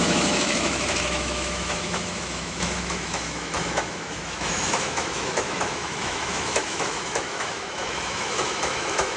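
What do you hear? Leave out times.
CRRC CDD5 diesel-electric locomotive hauling a loaded coal train.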